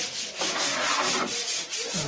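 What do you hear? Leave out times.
Wood being sanded by hand, a steady rasping of quick, evenly repeated strokes that goes on throughout.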